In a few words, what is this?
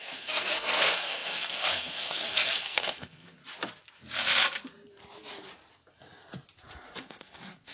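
rustling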